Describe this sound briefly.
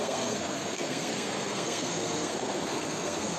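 Flowing water rushing steadily.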